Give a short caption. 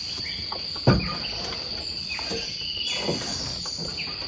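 Steady high insect drone in the woods, with scattered clunks and thumps as a Kawasaki Bayou 250 four-wheeler is rolled and tipped off a pickup's tailgate by hand, its engine off.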